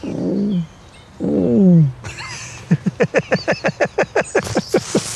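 A man's voice makes two short sounds that fall in pitch, then breaks into laughter, a fast run of about five 'ha' pulses a second ending in a breathy wheeze.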